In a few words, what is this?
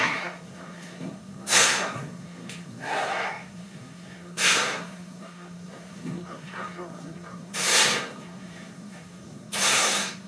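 breathing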